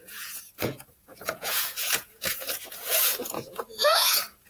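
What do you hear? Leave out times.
Paper pages of a hardcover picture book being handled and turned by hand: rustling and rubbing.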